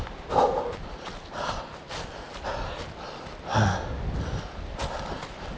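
A runner's footsteps on a dirt and leaf-litter forest trail, quick and regular, with heavy breathing about once a second.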